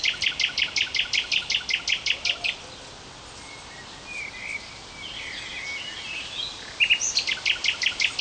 Heidekampweg, Berlin - Nightingale in bush nearby
Berlin, Mauerweg (former Berlin Wall area), a nightingale is singing in the bush two meters away, very umimpressed by pedestrians and cyclists
(Sony PCM D50)